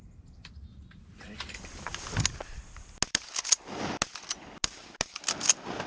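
Shotguns fired at a passing duck: a quick string of sharp reports in the second half, after the rustle of hunters rising out of a grass-covered layout blind.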